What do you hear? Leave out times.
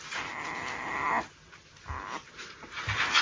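One-week-old Border Collie puppies whining: a string of four or five drawn-out high whines with short gaps between them.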